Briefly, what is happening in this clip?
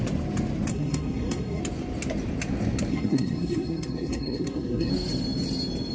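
Diesel freight locomotive's horn sounding the grade-crossing signal: two long blasts, a short one and a final long one, a steady chord of several tones. After it, the locomotives rumble over the crossing with rapid regular clicks.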